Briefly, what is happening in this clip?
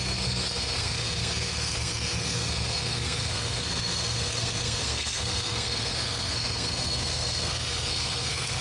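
Vacuum cleaner running steadily with a thin high whine, sucking wasps off their nest through a plastic tube into a clear canister.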